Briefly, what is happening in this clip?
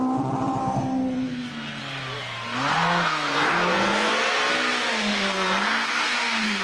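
BMW E30 M3 rally car's S14 four-cylinder engine revving hard, its pitch climbing and falling again and again as the driver accelerates, lifts and changes gear through corners, heard from the roadside as the car passes.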